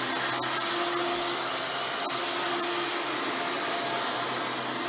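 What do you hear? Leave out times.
Hoover Dirt Finder Legacy upright vacuum running steadily on carpet: a constant motor hum and rush of air with a thin high whine on top.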